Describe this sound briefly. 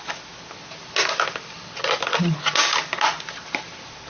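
Irregular sharp plastic clicks and knocks as stamp-ink pad cases and a small ink refill bottle are handled on a craft mat.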